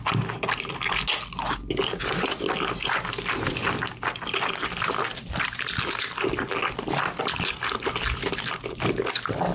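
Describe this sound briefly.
A person eating close to the microphone: continuous wet chewing and smacking of mala-sauced pig's trotters and wide glass noodles, with crunchy bites mixed in.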